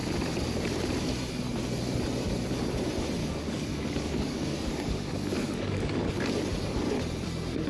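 Wind rushing over the microphone and a mountain bike's tyres rolling fast over a dirt trail, a steady noise with a few sharp knocks near the end.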